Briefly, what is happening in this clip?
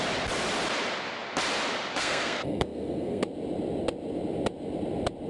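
AK-47 rifle firing fully automatic at an armored Mercedes SUV's bulletproof windshield.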